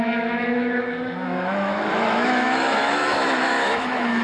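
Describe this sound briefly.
Rally car engines revving hard on a tarmac special stage: a Peugeot 208 rally car pulls through several quick gear changes.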